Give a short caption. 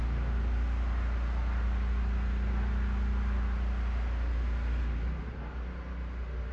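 A 1996 Honda CBR600's inline-four engine running steadily at idle, with a deep, even rumble.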